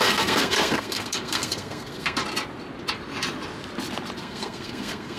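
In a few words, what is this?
handled objects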